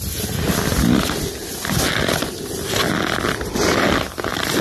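Irregular crunching and rustling in straw bedding dusted with frozen snow.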